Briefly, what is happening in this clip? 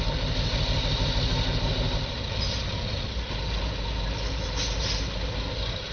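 Heavy diesel earthmoving engine working hard.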